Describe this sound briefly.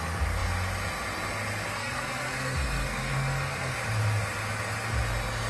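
A REX electric pipe threading machine running steadily, its motor turning a black steel pipe while the die head cuts threads into it.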